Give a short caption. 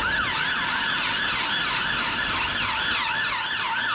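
An emergency vehicle siren.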